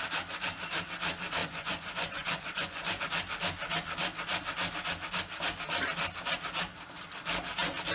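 An onion being grated on a stainless steel box grater: a steady run of rasping strokes, about three or four a second, with a short pause about six and a half seconds in.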